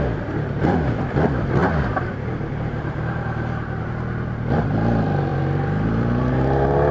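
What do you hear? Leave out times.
Kawasaki Z1000's inline-four engine through a newly fitted four-into-one exhaust, under way at moderate revs.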